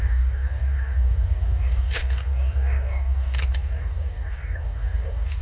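Wind rumbling on the microphone, with birds chirping faintly and a few short sharp clicks.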